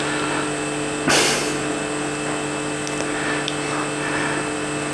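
Steady low electrical hum, with one faint short rustle a little over a second in.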